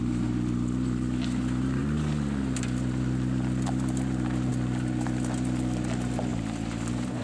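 McLaren P1's 3.8-litre twin-turbo V8 running steadily at low revs as the car creeps forward, with a brief rise and fall in revs about one and a half seconds in and a slight dip near the end.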